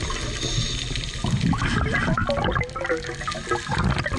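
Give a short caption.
Scuba diver's open-circuit regulator breathing, heard underwater.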